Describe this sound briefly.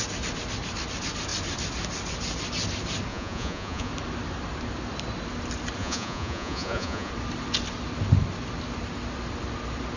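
Abrasive paper rubbed rapidly back and forth over the tops of an electric guitar's frets, rounding the fret crowns back over after fret leveling.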